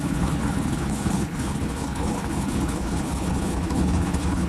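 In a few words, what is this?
car engine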